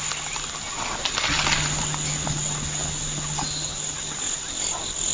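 Forest ambience with a steady, high-pitched insect drone.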